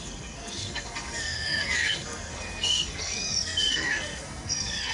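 A flock of gulls calling over water: many short, high, arching calls that overlap, busiest in the middle, over a low steady rumble.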